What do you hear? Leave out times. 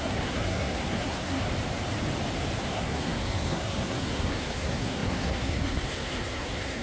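Steall Waterfall's tall cascade over stepped rock, a steady, full rush of falling water.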